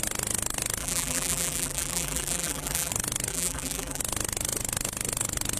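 Small engine of a ketinting longtail boat running steadily at cruising speed, a constant drone with a high hiss over it.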